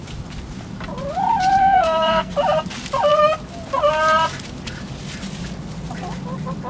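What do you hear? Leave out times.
Backyard hens clucking and calling.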